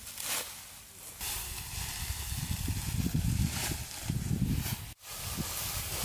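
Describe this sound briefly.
Dry, cut rice straw rustling and crackling as it is scooped up and gathered by hand into bundles, with louder swishes as armfuls are lifted.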